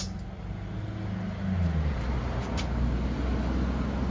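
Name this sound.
engine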